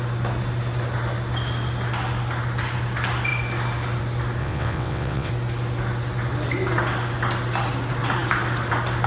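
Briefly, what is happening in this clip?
Table tennis balls clicking irregularly off paddles and tables, over a steady low hum. A few short high squeaks come through.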